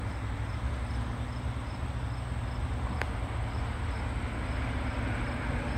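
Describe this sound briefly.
Insects chirping: a steady high-pitched trill with a regular pulsing chirp, over a low steady rumble.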